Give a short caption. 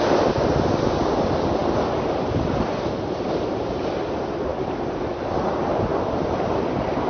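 Wind buffeting the microphone.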